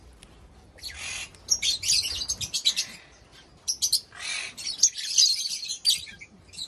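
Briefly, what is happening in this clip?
A flock of lovebirds and other small parrots in an aviary chirping and chattering in repeated short bursts of high-pitched calls.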